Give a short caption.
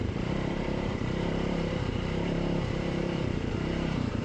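Dirt bike engine running under a varying throttle while the bike is ridden, its note rising and falling.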